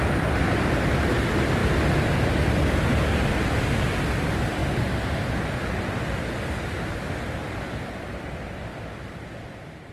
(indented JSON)
{
  "title": "Toulouse, France - motorway",
  "date": "2021-11-01 17:00:00",
  "description": "motorway, engine, aircraft, traffic",
  "latitude": "43.62",
  "longitude": "1.48",
  "altitude": "136",
  "timezone": "Europe/Paris"
}